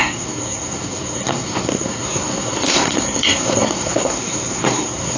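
A cricket chirping in a steady high trill, over a handful of sharp clicks and knocks from the phone being handled and swung around, the loudest just before the end.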